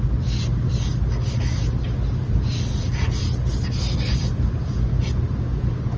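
Pencil strokes scratching across drawing paper, a run of short, irregular strokes, over a low steady hum.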